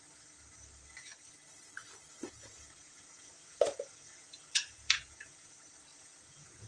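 Kitchen utensils and containers being handled: a few light knocks and clicks, one about three and a half seconds in and two sharper ones about a second later, over a faint steady hum.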